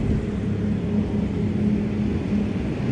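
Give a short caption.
Highway traffic noise: engines of passing lorries and cars running steadily.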